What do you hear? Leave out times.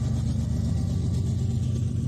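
BNSF freight train passing at a grade crossing.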